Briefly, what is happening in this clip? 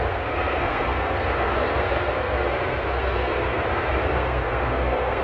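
Boeing 767-300 airliner's twin turbofan engines running steadily at idle while the jet stands still: an even, unchanging rush with a faint high whine coming and going.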